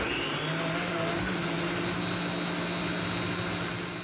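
Countertop blender running steadily at speed, blending a smoothie of yogurt, oats, banana, blueberries, protein powder and almond milk. Its motor hum settles in within the first second and begins to wind down at the very end.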